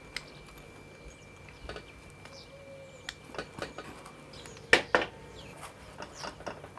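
Small handling noises from a taxidermist working a furred hide with wire and pliers: scattered light ticks and rustles, with two sharp metallic clicks close together about four and a half seconds in.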